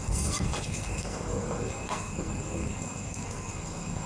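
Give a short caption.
Mostly near silence, with a few faint clicks and scrapes of small plastic parts being handled: a phone and a plastic card turned over in the hands.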